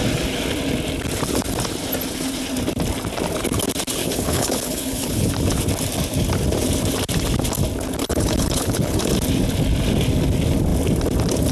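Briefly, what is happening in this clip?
Mountain bike riding over a rough, muddy dirt trail: a steady rumble of tyres and wind on the microphone, with scattered knocks and rattles as the bike hits bumps.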